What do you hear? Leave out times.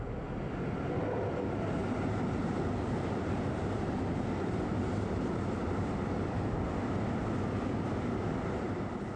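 A train running through a railway station.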